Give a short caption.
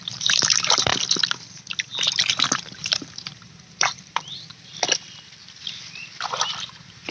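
Shallow muddy water and wet mud sloshing and splashing as fish are grabbed by hand and dropped into a plastic basin of live fish.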